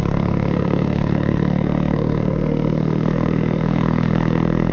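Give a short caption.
Honda Grom's 125 cc single-cylinder engine running steadily at cruising speed.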